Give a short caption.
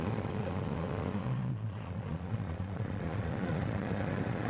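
Engine and propeller of a CAP 10 aerobatic aircraft running steadily.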